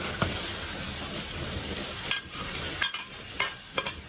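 Oil sizzling in a hot steel wok of fried diced tofu and freshly added glass noodles, stirred with a metal ladle. A little over halfway the sizzle drops and four short, sharp scrapes of the ladle against the wok follow, about half a second apart.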